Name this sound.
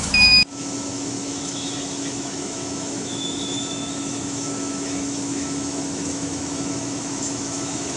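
train door beeper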